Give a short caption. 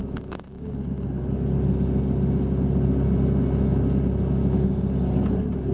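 Hitachi Zaxis 60 USB mini excavator's diesel engine and hydraulics running steadily under digging load, heard from inside the cab.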